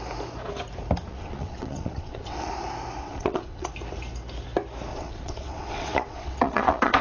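A tight-fitting cardboard product box being handled and opened by hand: taps, scrapes and short sliding hisses as the lid is worked off, with a dense run of quick clicks and taps near the end. A small tabletop water fountain trickles steadily underneath.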